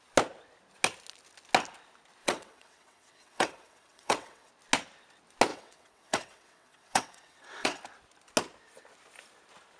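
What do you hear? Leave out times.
A hatchet chopping into a birch log on the ground.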